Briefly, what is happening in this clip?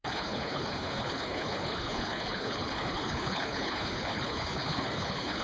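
River rapids rushing, a loud, steady roar of whitewater.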